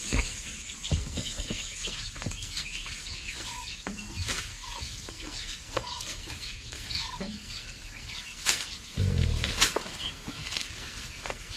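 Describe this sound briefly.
Wild birds calling: a chorus of short high chirps.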